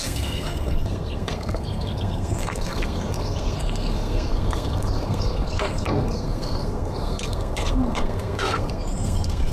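Sparse clinks and knocks of a metal skimmer against a ceramic platter and a large pot as pieces of boiled meat are lifted out and set down, the sharpest about five and a half seconds in and near the end. Small birds chirp faintly over a low outdoor background.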